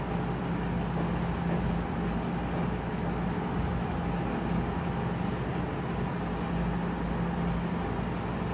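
Steady room hum: a constant low drone with an even background hiss, with no distinct strokes or events.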